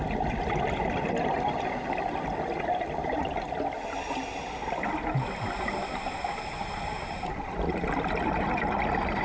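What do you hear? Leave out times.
A scuba diver breathing through a regulator, heard underwater.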